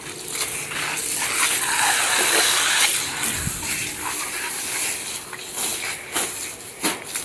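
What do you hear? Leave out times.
Water spraying from a garden hose, a hiss that swells and fades, with irregular crunches and clicks as a young German shepherd mouths and bites at the hose.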